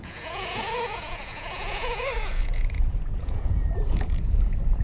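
Baitcasting reel's drag buzzing as a hooked fish pulls line off, a hiss with a wavering whine that stops abruptly about two and a half seconds in. Wind rumble on the microphone and a few handling knocks follow.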